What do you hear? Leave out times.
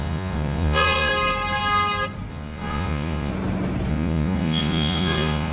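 Steady street traffic noise.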